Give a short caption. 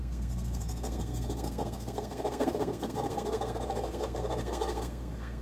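Soft pastel stick scratching across paper in short back-and-forth strokes, faint, in two spells.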